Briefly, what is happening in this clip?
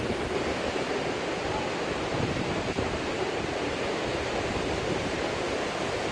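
Ocean surf breaking on a sandy beach: a steady, unbroken wash of waves.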